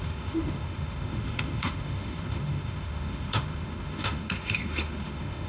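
Metal fork and spoon clinking and scraping against a ceramic plate while pulling apart grilled tilapia: a few separate sharp clinks, then a quick run of them past the middle, over a low steady background rumble.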